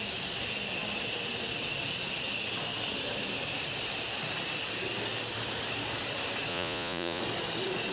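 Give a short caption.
Live-steam garden-railway locomotive hissing steadily.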